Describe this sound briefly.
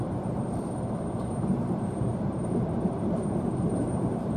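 ET2M electric multiple unit running at speed, heard from inside the passenger car: a steady rumble of wheels on rails, with a few brief knocks and a thin high tone above it.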